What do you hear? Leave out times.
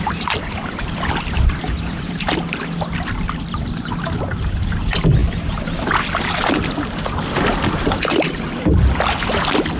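Double-bladed kayak paddle strokes on calm water: the blades dip and splash, and water drips and laps against the hull, with irregular sharp splashes and knocks among a steady wash.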